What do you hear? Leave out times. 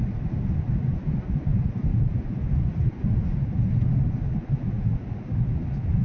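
Steady low rumble of an airliner's engines and airflow heard inside the cabin during the descent to landing, with the wing flaps extended.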